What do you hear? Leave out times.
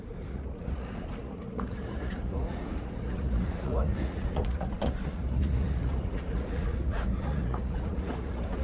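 Wind buffeting the microphone over water sloshing against a small boat, with scattered short clicks and knocks from rod and reel while a tuna is fought to the boat.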